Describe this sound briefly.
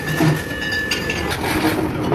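Metal parts clinking and tapping against each other.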